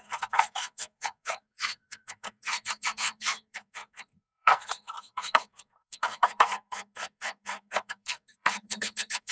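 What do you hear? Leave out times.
Soft nylon bristle brush scrubbed in rapid, scratchy strokes across the aluminum fins of a Lennox condensing unit's coil, knocking off matted grass and cottonwood debris. The strokes come in runs with a few brief pauses.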